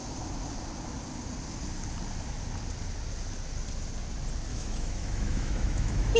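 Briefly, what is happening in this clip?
Steady outdoor street noise.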